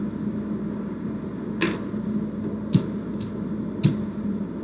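Casino chips clicking against each other as they are picked up and stacked on a craps table, a handful of sharp clicks at uneven intervals over a steady background hum.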